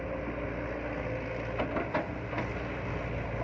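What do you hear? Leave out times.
Caterpillar 312B hydraulic excavator working, its diesel engine running steadily under digging load with a steady whine over it. A few sharp knocks of the bucket and boom.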